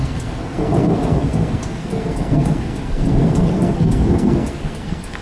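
Thunder rumbling in two long, deep swells that build about half a second in and fade near the end, over steady rain.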